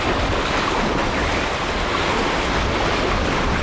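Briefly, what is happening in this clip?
Wind buffeting the microphone over small lake waves washing onto a sand beach, a steady rushing noise.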